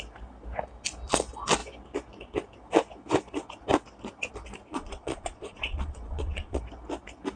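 Close-miked eating: irregular crisp crunches and bites with wet mouth sounds, several a second.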